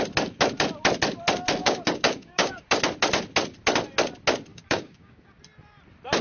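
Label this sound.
gunfire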